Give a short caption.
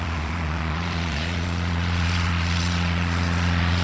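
Piper Cub's piston engine and propeller on take-off.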